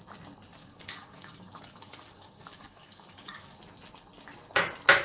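Thick butter chicken gravy simmering in a pan, with faint bubbling and ticking. Near the end come two sharp clicks in quick succession.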